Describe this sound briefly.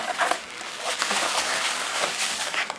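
Plastic bubble wrap crinkling and rustling as hands pull a wrapped package out of a cardboard box and turn it over, with many short crackles throughout.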